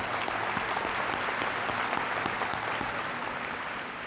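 An audience applauding: a dense patter of hand claps that thins out and fades toward the end.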